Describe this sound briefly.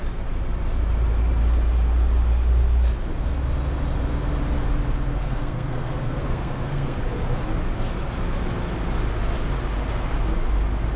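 Interior of a city bus on the move: a steady low rumble of engine and road, with a faint hum that comes and goes and scattered clicks and rattles from the cabin.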